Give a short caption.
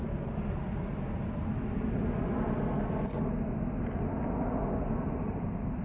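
Airbus A300-600 freighter's twin jet engines heard from the ground as it climbs away: a steady low rumble, heaviest in the bass, slowly fading as the aircraft draws off.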